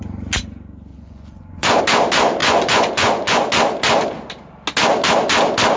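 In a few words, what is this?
pistol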